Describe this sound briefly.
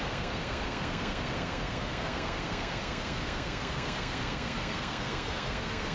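Bridal Veil Falls at Niagara heard close up from its base: a loud, steady rush of falling and cascading water that never lets up.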